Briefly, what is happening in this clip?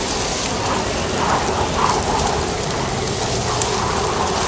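Looped ambience of steadily rushing falling water with a faint recurring chirp.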